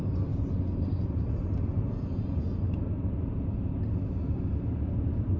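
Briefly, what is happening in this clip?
Steady low rumble of a moving vehicle, engine and tyres on the road, heard from inside the cabin while driving.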